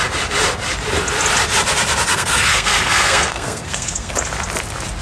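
Frost being scraped and rubbed off a car's rear window glass in a run of quick strokes, which ease off after about three and a half seconds.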